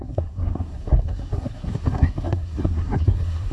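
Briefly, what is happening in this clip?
Windsurf board planing fast over chop: water rushing and spraying along the hull with constant irregular slaps, under heavy wind buffeting on the board-mounted camera's microphone.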